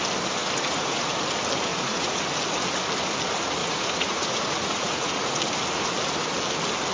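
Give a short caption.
Steady rainfall: an even hiss of many drops landing on a wet surface, with a few single louder drop ticks standing out.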